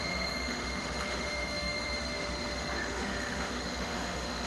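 Diesel locomotives of a grain train running at low speed in the distance: a steady low engine rumble with a faint high whine over it, and a single short click near the end.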